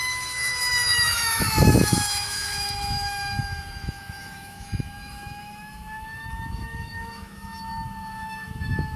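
Electric motor and propeller of the Hadron, a small RC plane running on a 4S LiPo, whining steadily overhead. Its pitch drops about one and a half seconds in as it passes, then holds with a slight waver. There are low rumbles about one and a half seconds in and again near the end.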